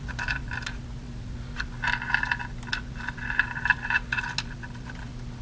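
Metal scraping and clinking as a magnet on a wire is run around inside a John Deere 1025R's transmission case through an opening in its underside, to pick up the gunk settled there. Scattered clicks at first, then a busier run of scraping from about one and a half seconds in that tails off near the end.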